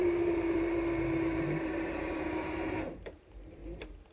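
Polar 66 guillotine paper cutter's motor running with a steady hum, cutting off abruptly about three seconds in; a few faint clicks follow.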